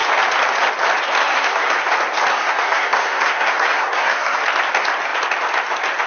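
Audience applauding, a dense steady clapping that eases off a little near the end.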